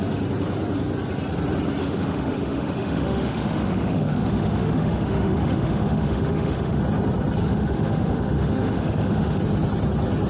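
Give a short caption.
A 2001 JAC EEL 450/11 automatic bread slicer running empty.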